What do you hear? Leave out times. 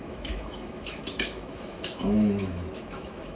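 Sounds of eating at a table: scattered small clicks and taps of forks on plates and food containers, with mouth noises of chewing.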